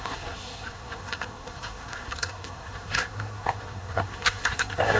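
Bicycle roller chain being handled, its metal links clicking and clinking irregularly as it is pulled and fed through by hand, with a louder clatter of the chain about five seconds in.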